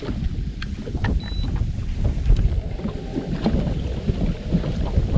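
Wind rumbling on the microphone, with scattered small knocks and clicks.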